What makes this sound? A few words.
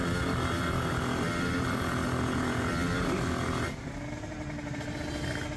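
motorcycle engine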